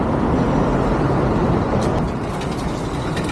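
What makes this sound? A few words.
road traffic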